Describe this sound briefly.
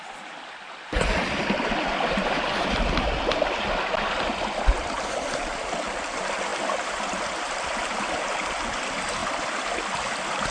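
Small rocky creek running over stones in a steady rush and babble of water.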